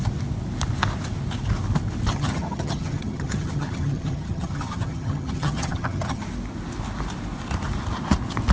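Crochet hook working thick jumbo cord: irregular small clicks and rustles as the hook catches the cord and pulls it through the stitches, over a low rumble of the hands handling the work.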